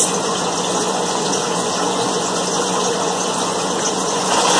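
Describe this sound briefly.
Steady machine hum with a low tone under an even hiss, unchanging.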